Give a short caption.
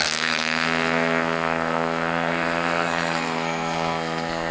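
ASP .70 four-stroke glow engine of a large radio-controlled Piper J3 Cub model running at full throttle through the takeoff and climb-out. It fades steadily as the plane climbs away.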